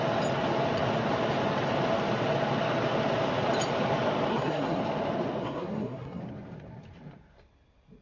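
Metal lathe running steadily with a constant gear whine, then switched off and winding down to a stop over the last few seconds.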